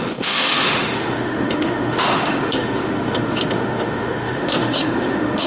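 Four-jaw lathe chuck being tightened onto a piece of tubing with a chuck key: a brief rush of noise just after the start, then scattered light metallic clicks and ticks.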